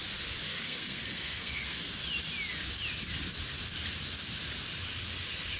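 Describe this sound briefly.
Songbirds chirping and singing in short, scattered phrases over a steady high hiss, with a few soft low thumps.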